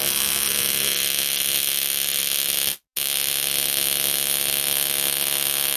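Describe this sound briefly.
AC TIG welding arc from a Miller Dynasty 210 on aluminium pipe, a steady loud buzz with hiss as a short bead is run.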